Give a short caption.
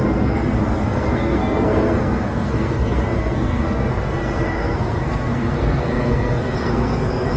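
A steady low drone of a distant engine, even in level throughout, with a thin steady high tone over it and a few faint high chirps.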